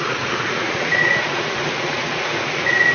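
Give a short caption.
Steady rush of water at a dam.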